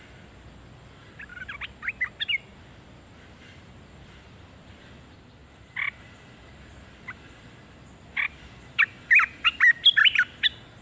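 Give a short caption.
Olive-winged bulbul singing in four short bursts of quick, bubbly notes, with a single note between the third and fourth.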